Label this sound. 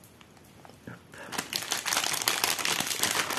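plastic packaging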